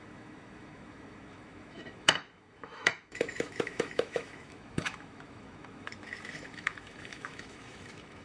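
Granola being shaken out of a plastic container onto a glass plate: a sharp click, then a quick run of about six knocks as the container is shaken, another click, and a light patter of clusters landing on the plate.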